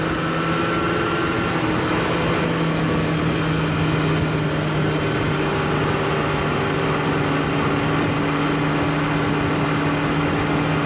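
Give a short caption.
A vehicle's engine and tyre-on-road noise heard from inside the cab while cruising at steady highway speed.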